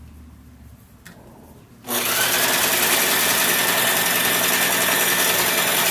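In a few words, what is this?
sewing machine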